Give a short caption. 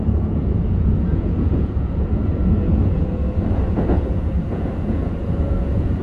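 Cabin running sound of a Keikyu 1000 series train with Toshiba IGBT-VVVF control and permanent-magnet synchronous motors: a steady wheel-and-rail rumble.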